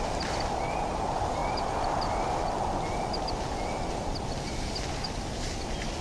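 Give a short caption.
Forest ambience.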